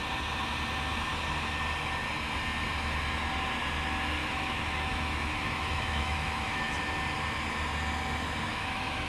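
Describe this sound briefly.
Small electric cooling fans on an RC truck's speed controller and motor running with a steady whine.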